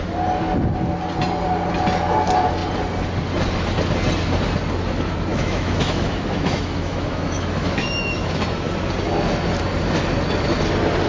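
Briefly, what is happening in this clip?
Steel-wheeled passenger cars rolling past at steady speed, with a continuous rumble and wheels clicking over rail joints. Short high-pitched wheel squeals come and go throughout.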